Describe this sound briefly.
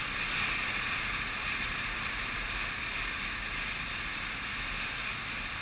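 Kawasaki KLX 250 dirt bike's single-cylinder four-stroke engine running while riding, mixed with wind rushing over the onboard camera.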